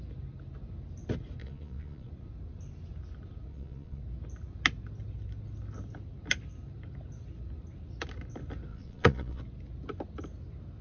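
Plastic gift card prying at the puddle light lamp in the bottom edge of a 2021 VW Atlas Cross Sport front door: about eight sharp, irregular plastic clicks and snaps, the loudest about nine seconds in, over a low steady background rumble.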